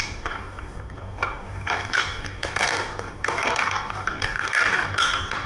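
Wooden spindles clattering as they are lifted out of a wooden spindle box and dropped into a plastic basket: a run of irregular wooden clicks and knocks, busiest in the second half.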